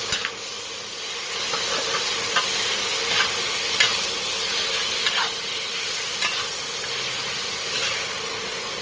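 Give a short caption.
Chicken pieces sizzling in hot oil in a wok, with a metal spatula scraping and clinking against the wok as they are stirred.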